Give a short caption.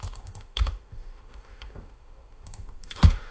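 Computer keyboard keys being pressed.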